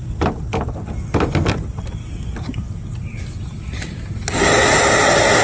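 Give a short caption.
A few faint rustles and small clicks.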